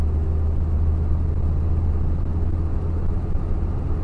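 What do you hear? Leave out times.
Heavy truck's diesel engine and road noise heard from inside the cab while driving at highway speed: a steady deep rumble, with an engine note that slowly rises in pitch.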